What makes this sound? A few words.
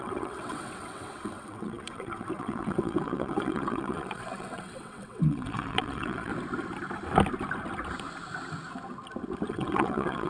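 scuba bubbles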